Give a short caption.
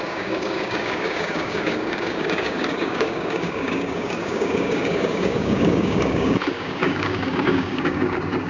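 Model railway locomotive running along the track: a steady whirring rumble from the small motor and wheels, with rapid clicking over the rail joints.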